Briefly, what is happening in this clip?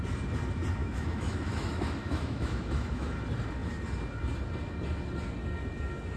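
Freight train cars rolling steadily past at close range: a continuous heavy rumble with wheel clatter on the rails, and thin steady high-pitched tones riding over it.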